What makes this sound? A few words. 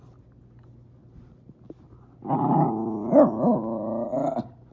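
dog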